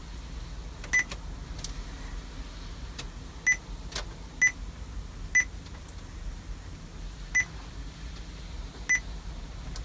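Touch-confirmation beeps from a Joying Android car head unit: five short, identical high beeps, one for each tap on the touchscreen, coming about a second or two apart from about three and a half seconds in. A couple of faint clicks come before them.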